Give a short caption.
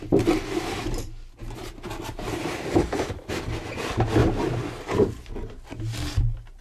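Cardboard model-horse box with a clear plastic window being opened by hand: irregular rustling, scraping and a few light knocks as the flap is opened and the cardboard insert is slid out.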